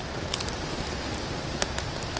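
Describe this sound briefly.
Small kindling fire of birch bark and wet twigs catching: a steady faint hiss.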